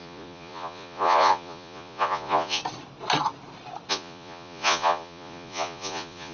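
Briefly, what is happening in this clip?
Hands handling a cardboard toy box holding a model bus.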